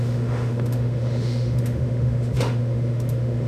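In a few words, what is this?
phone handling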